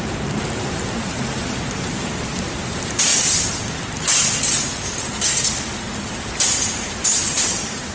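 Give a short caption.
Longsword blades clashing in sparring.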